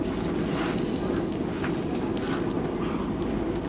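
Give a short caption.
Charcoal forge fire burning under a steady air blast, a continuous rushing noise with occasional small crackles and clinks, as an axe head is heated in the coals.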